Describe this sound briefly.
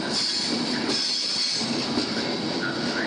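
Trenitalia Intercity passenger coaches rolling slowly past a platform.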